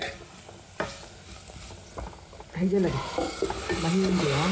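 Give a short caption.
A metal ladle stirring and scraping chopped herbs, chillies and spices in an aluminium pot, with sharp clicks of metal on metal.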